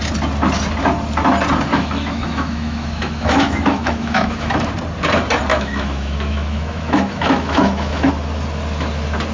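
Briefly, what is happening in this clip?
Hyundai 230 excavator's diesel engine running with a steady low drone, with frequent sharp knocks and clanks from the bucket and machinery working against a granite block.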